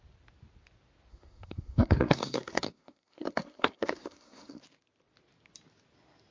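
Plastic packaging crinkling and rustling close to the microphone, in two dense crackling bursts about one and a half and three and a half seconds in.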